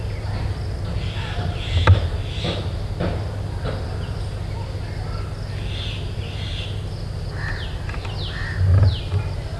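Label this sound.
birds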